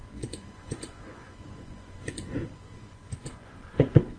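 Computer mouse clicking: about five quick pairs of clicks spread out, the last pair near the end the loudest.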